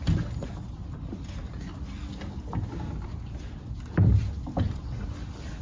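Dalmatian puppies moving about on grass and straw, faint rustling and patter, with a short sharp sound that drops quickly in pitch about four seconds in and a smaller one just after.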